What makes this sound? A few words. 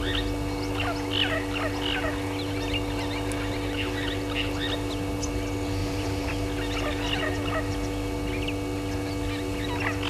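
bird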